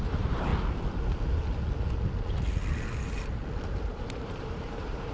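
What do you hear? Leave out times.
City road traffic and motor scooters heard from a moving bicycle, with steady wind rumble on the microphone and a few knocks.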